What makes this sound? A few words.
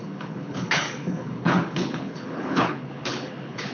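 hammer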